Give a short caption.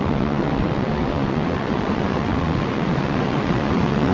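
Pacific Ocean surf breaking on a sandy beach: a steady, continuous rush of waves.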